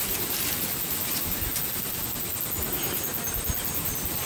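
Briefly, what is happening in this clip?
Insects chirring in a steady, high, rapidly pulsing drone, with faint low thumps underneath.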